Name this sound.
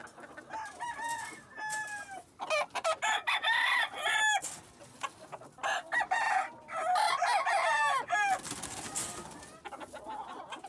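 rooster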